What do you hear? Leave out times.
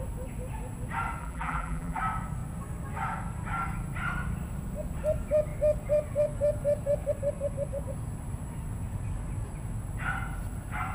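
White-eared brown dove calling.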